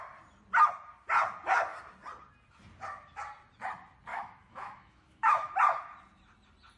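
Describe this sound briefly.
A dog barking repeatedly during play.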